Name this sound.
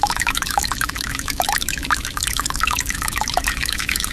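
stream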